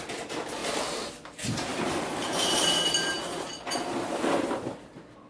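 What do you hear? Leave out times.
Kitchen handling sounds: cupboard doors and drawers opening and shutting and dishes being set down, as a string of separate knocks and clicks.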